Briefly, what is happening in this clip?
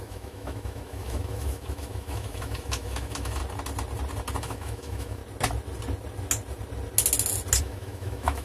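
Scattered small clicks and taps of a screwdriver working screws out of a laptop's plastic case, with screws being set down, over a steady low hum.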